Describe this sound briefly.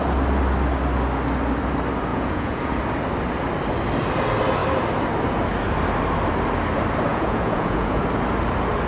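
Steady road traffic noise from passing vehicles, with shifting low engine hums.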